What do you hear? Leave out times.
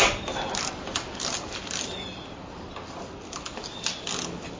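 A ratchet wrench clicking in short, irregular runs, with small metallic clicks and taps, as the clamp bolt of the motorcycle's brake master cylinder is loosened on the handlebar.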